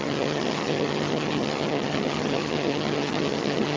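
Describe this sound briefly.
Passenger express hauled by an electric locomotive passing through a station at speed: a loud, steady rush of wheels on rail with clickety-clack from the coaches.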